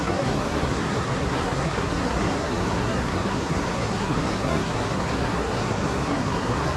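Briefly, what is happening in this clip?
River water pouring over a low dam and churning into whitewater over the rocks below: a loud, steady, unbroken rush.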